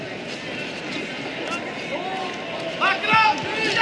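Indistinct background voices with a steady room hum, and one voice calling out loudly and high-pitched about three seconds in.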